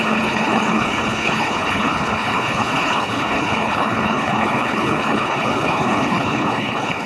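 Steady outdoor wind and traffic noise with a faint low hum, fading out over the last two seconds.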